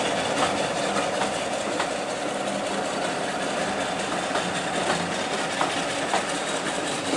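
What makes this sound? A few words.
diesel locomotive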